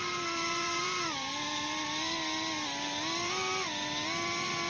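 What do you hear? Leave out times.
FPV quadcopter's brushless motors and propellers whining, recorded by the drone's own onboard camera. Several pitches sound together, and they rise and fall repeatedly as the throttle changes.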